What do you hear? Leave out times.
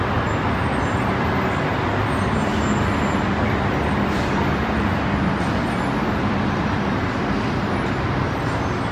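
Steady hum of distant city traffic.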